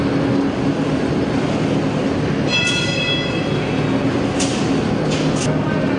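Steel rolling mill machinery running with a steady industrial rumble and hiss. A high metallic ringing starts about two and a half seconds in and fades, and two short knocks come near the end.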